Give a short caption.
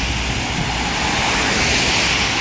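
Road traffic passing on a rain-soaked street: a steady hiss of tyres on wet asphalt.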